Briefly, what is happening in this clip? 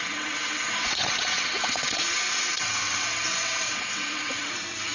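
Small electric motors of an RC paddle-wheel boat (two Lego-style L motors) whining as they drive the paddle wheels.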